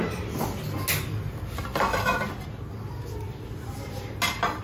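A handful of light, scattered clinks of dishes and cutlery around a table laid with food: short, sharp knocks a second or two apart, two of them close together near the end.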